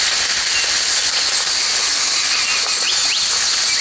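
Summer bush ambience: a steady high-pitched insect drone over an even hiss, with a few short rising chirps scattered through it.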